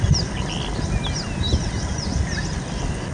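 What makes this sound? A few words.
bird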